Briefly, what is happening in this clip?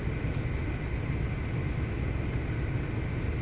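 Steady low rumble inside a car, with a faint steady high whine over it.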